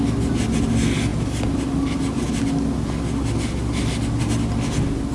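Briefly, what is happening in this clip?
Soft, scratchy rubbing of a flat watercolour brush stroking wet paint across watercolour paper, in a few irregular strokes, over a low steady hum.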